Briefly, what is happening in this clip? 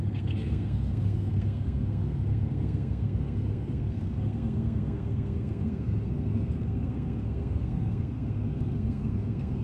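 Steady low rumble of road and engine noise heard from inside a moving vehicle's cabin at highway speed.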